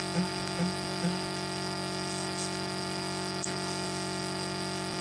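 Key presses while typing on a touchscreen phone's on-screen keyboard: soft taps about two a second that stop after the first second or so, then one sharp click about three and a half seconds in, over a steady electrical hum.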